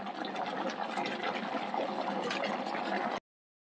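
Thick chickpea curry pouring and sloshing as it is transferred from a steel pot into a clay serving pot, with a few light clicks. It stops abruptly near the end.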